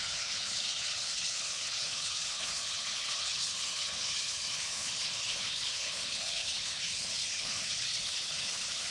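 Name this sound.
steam locomotive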